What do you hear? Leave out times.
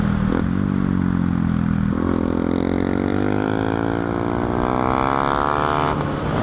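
Sport motorcycle engine accelerating under way.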